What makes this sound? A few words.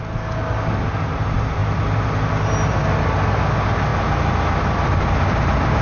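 motor car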